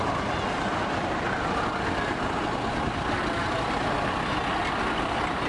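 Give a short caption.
Diesel engine of a mid-1970s Leyland lorry tractor unit running as it drives off.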